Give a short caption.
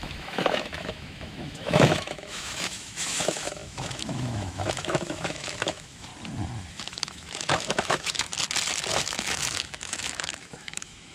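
Plastic packaging crinkling and gear clattering in a plastic basket as items are handled and packed, in a series of irregular short rustles and knocks.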